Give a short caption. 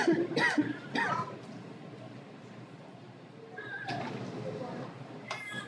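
A woman's voice close to a podium microphone.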